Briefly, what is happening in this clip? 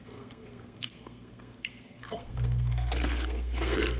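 Close-up crunching and chewing of freezer frost clumps: irregular crisp crunches and crackles.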